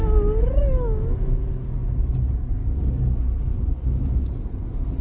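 A young child's high, drawn-out wordless call that wavers and ends in a quick rise and fall about a second in, over the steady low rumble of a car driving, heard inside the cabin. After the call only the car's road and engine noise remains.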